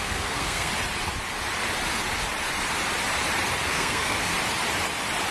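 Water of a waterfall rushing steadily: a loud, even hiss of falling water.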